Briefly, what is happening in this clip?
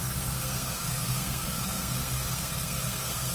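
A motor running steadily with an even low hum and a faint higher whine, no change in speed.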